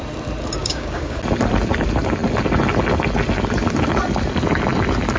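Water boiling hard in a pot, a dense bubbling crackle that grows louder about a second in.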